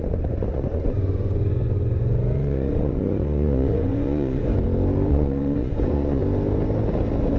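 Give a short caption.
Suzuki V-Strom 1000 XT's 90-degree V-twin with an Akrapovic exhaust, heard from the rider's helmet while riding. The engine note rises in pitch several times and drops back between, as the bike pulls through the gears.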